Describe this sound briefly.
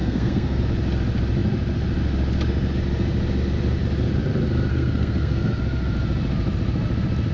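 Can-Am Outlander 400 XT ATV engine running under changing throttle, its pitch rising and falling.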